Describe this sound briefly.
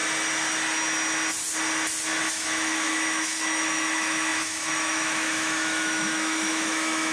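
CNC router spindle running steadily with a constant whine as a single-flute 1/8-inch end mill cuts 0.25-inch black ABS sheet.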